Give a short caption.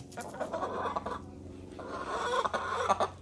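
Domestic hens clucking in three bouts, each growing louder before it breaks off.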